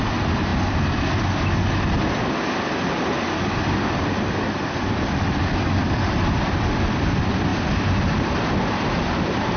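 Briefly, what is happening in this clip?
Heavy tracked construction machinery at work: diesel engines running with steel tracks grinding along, a steady, loud mechanical din.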